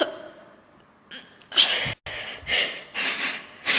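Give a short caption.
A woman crying without words.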